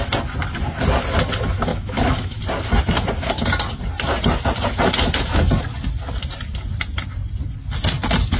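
A wet fishing net being hauled out of the water into a small boat, with irregular rustling and small knocks.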